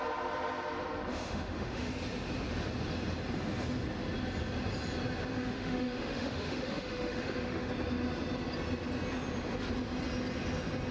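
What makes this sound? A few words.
freight train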